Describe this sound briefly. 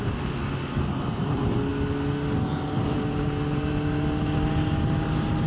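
Honda CBR600RR's inline-four engine running under way, its pitch climbing slowly.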